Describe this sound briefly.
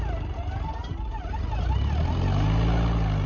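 John Deere tractor's diesel engine running hard and revving up and down under load.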